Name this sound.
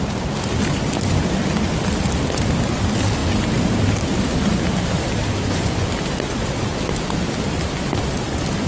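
forest ambience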